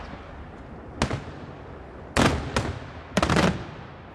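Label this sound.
fireworks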